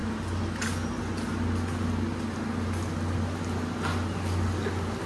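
Steady low hum and rumble of the SL Gunma Yokokawa steam-hauled passenger train, with a few faint clicks scattered through it.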